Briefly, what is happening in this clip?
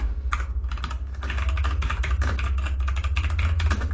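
Typing on a computer keyboard: a quick, irregular run of keystrokes over a steady low hum.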